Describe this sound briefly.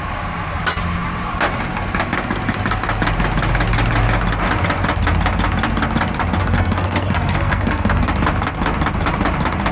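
A metal spoon knocking and scraping inside a tin can while stirring cocoa.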